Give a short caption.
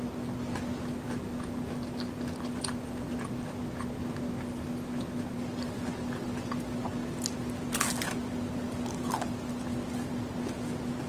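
Close-up crunching of a person biting and chewing a large homemade chocolate-and-raisin cookie, crisp and crumbly.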